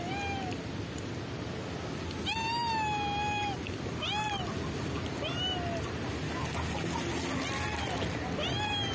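A cat meowing repeatedly: about six separate meows, each rising and then falling in pitch. The longest is drawn out for about a second, roughly two and a half seconds in.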